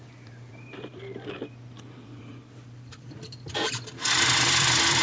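Spring-wound clockwork mechanism of a Krasnogorsk-1 16mm film camera, freshly lubricated and running with its cover off: a steady, fast mechanical whirr that starts suddenly about four seconds in and runs for about a second. Before it come a few light handling clicks.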